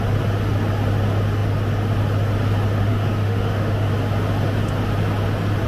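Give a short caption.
Fokker 50 turboprop's engines and propellers droning steadily in cruise, heard from inside the cockpit, with a strong, constant low hum under an even rushing noise.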